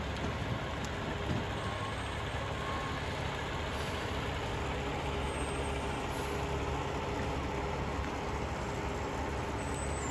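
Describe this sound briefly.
Heavy diesel trucks and paving machines running steadily on a road-resurfacing site.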